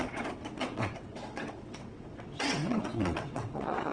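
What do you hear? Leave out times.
Plastic cover panels of a Fuji Xerox DocuPrint CM225 printer being worked loose by hand: irregular clicks, knocks and scrapes of plastic.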